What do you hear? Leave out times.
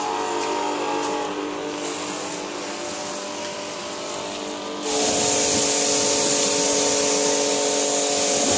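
Kärcher 140-bar electric pressure washer running, its pump motor whining steadily under the hiss of the water jet spraying from the lance onto the car.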